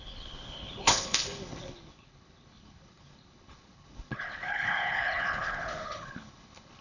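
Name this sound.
rooster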